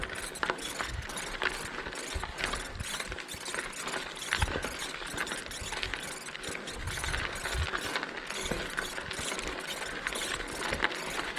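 Bicycle coasting on a gravel logging road: the rear hub's freewheel ticks in a fast, steady run of clicks while the tyres crunch over the gravel.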